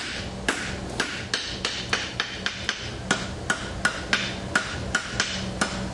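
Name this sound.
hammer on anvil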